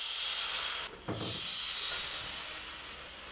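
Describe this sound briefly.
Thin rice-flour batter sizzling loudly as it hits a hot, ghee-greased steel wok.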